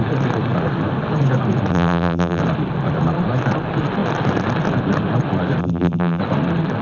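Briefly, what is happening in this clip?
Weak long-distance AM signal on 1008 kHz through a Fujitsu Ten-built Toyota car radio's speaker: steady dense hiss with frequent crackles of static and no clear programme audio.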